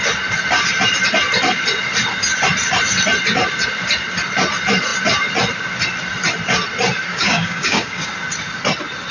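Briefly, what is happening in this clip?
Empty container flat wagons of a freight train rolling past, their wheels clacking over the rail joints in quick pairs and groups, with a steady high-pitched ring over the clacks.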